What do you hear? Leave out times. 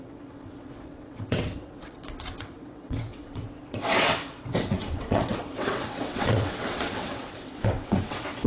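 Hands opening a Panini Immaculate Baseball trading-card box: cardboard rubbing and scraping as the lid is slid off, with scattered taps and knocks as the boxes are handled and set down.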